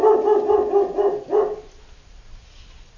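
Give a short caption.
Dog vocalizing while two dogs play-wrestle in courtship.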